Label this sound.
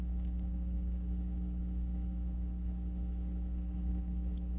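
mains hum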